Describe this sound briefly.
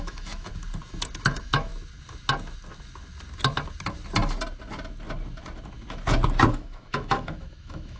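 Irregular clicks, knocks and rattles of hands and tools handling wiring and parts inside a PTAC air-conditioning unit, with a few louder knocks.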